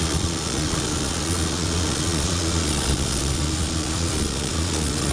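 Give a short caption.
Loud, steady low rumbling drone.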